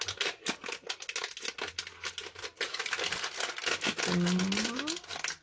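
Glassine paper bag crinkling and rustling as it is handled and peeled open, a dense run of small crackles. A short rising hum from a voice comes a little past the middle.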